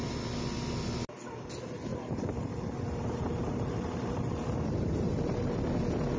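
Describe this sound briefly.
A steady hum with a low tone.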